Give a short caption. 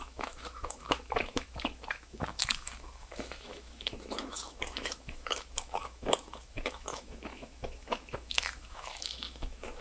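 Close-up eating sounds from biting into and chewing a soft bun filled with whipped cream and fresh strawberries. Many small crunchy and wet mouth clicks come unevenly throughout.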